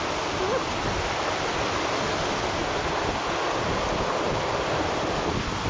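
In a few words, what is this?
stream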